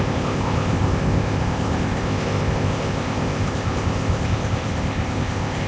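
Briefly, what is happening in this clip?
Kubota DC-105X combine harvester running steadily while harvesting rice: a continuous, loud, low engine hum with no change in pace.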